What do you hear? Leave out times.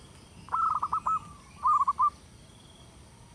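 Zebra dove cooing.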